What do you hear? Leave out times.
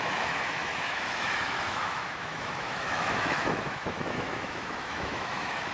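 Container freight train passing at speed: a steady loud rush of wagons rolling over the rails, with clatter from the wheels and swells of higher metallic rail noise.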